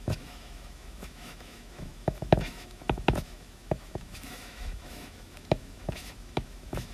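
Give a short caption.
Stylus tapping and scratching on a tablet's glass screen while handwriting letters: faint, irregular clicks with a few soft scratches between them.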